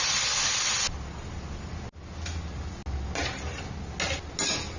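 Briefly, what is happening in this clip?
Vegetables sizzling as they are stir-fried in a metal wok, with a spatula scraping against the pan.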